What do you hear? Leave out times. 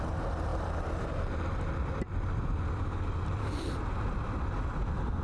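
Steady wind rush on the microphone with a Yamaha Factor 150's single-cylinder engine running underneath as the motorcycle rides along.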